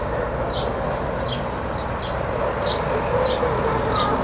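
A small bird chirping over and over, a short high chirp a little more than once a second, over a steady background hiss.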